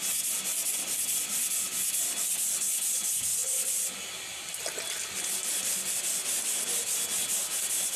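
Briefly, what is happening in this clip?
120-grit sandpaper on a hand sanding block rubbed rapidly back and forth over hardened body filler on a car panel, stroke after stroke.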